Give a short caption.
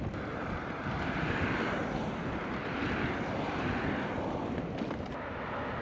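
Wind rushing over the microphone during a bicycle ride along a road.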